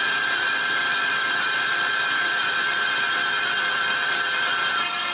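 Electric drill spinning the oil pump of a Mercruiser 5.0 MPI V8 through an oil-priming tool, with the starter turning the engine over: a loud, steady whine that winds down and stops just before the end. The pump is holding 60 psi of oil pressure while the engine's oil system is primed.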